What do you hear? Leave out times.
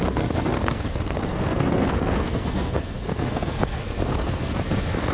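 Wind buffeting a GoPro action camera's microphone on a moving adventure motorcycle: a loud, steady rush of noise, heaviest in the low end.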